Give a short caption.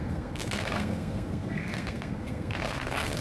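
Thick pomelo rind being split and pulled off the fruit by hand.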